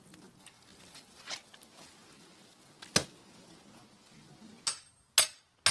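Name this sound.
knocks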